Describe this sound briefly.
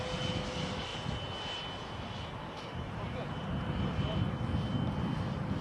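Electric ducted fan (90mm EDF, 1750Kv motor) of a SebArt Fiat G.91 RC jet whining in flight, a steady high whine.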